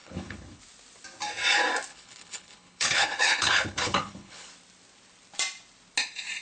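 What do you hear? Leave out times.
Cake batter frying in a covered pan: sizzling, with intermittent clatter of the pan and lid.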